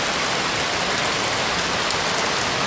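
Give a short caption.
Steady, even rain-like hiss with a few faint scattered ticks, unchanging throughout.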